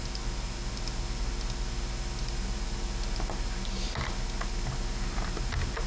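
About five sharp computer keyboard and mouse clicks in the second half, the loudest about four seconds in, over a steady low electrical hum.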